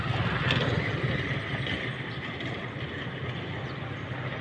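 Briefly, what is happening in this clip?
Road traffic.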